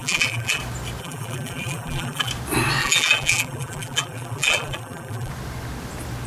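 Hand tools clinking on metal: a wrench and spanner being fitted to the timing-belt tensioner bolt of a Ducati ST4 engine, with a few scattered light clicks over a low steady hum.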